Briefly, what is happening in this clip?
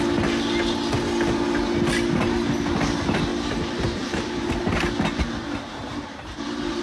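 Passenger coaches rolling past close by, their wheels clicking over the rail joints.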